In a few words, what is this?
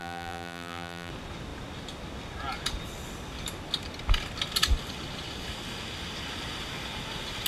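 voice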